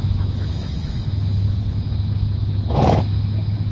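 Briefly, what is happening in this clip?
Horse being ridden on dusty ground: faint soft hoof falls.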